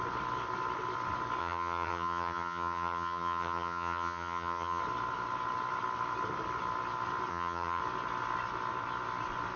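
Aquarium pump running with a steady, unchanging hum, over a faint bubbling of water.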